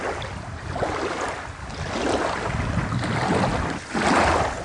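Wind buffeting the microphone, with small waves lapping at the sandy shore. The noise swells several times, most strongly about four seconds in.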